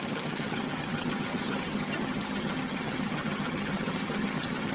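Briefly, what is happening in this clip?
Mercury outboard motor running steadily at slow trolling speed: a constant low hum with no change in revs.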